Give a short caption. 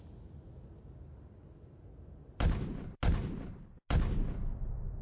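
Three loud gunshots in quick succession, each ringing out briefly and cut off sharply; after the last one the sound turns muffled.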